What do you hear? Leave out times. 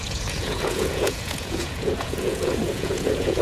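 Sliced onions, shallots, green chillies and fresh curry leaves sizzling in hot oil in a pot, with a spatula scraping and stirring them in irregular strokes and a few sharp crackles.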